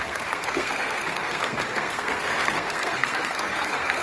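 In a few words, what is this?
applause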